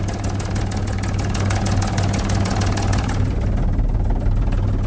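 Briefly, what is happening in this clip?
News helicopter's engine and rotor drone, heard from inside the cabin.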